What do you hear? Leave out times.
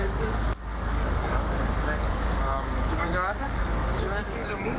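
Busy city street traffic noise, dense and steady.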